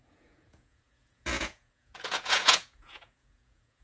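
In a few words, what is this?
Lego bricks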